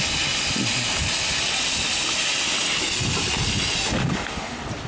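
Miniature steam locomotive No. 759 letting off steam in a steady loud hiss, which falls away about four seconds in with a short knock.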